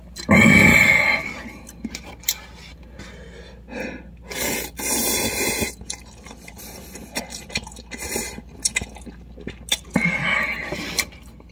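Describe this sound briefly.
A person eating instant cup noodles, slurping noodles in and chewing, in short bursts with quieter gaps.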